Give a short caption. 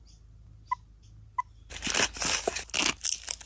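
Canon EOS M50 camera giving short high confirmation beeps as its menu is worked by touchscreen and buttons: a quick run of pips.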